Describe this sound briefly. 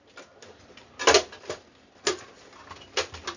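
Plastic printer housing being unclipped and lifted off an Epson L120's mechanism: a run of irregular sharp clicks, snaps and knocks.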